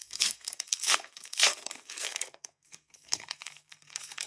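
Foil wrapper of a Panini trading-card booster pack being torn open and crinkled by hand: a quick, irregular run of rustles and tearing.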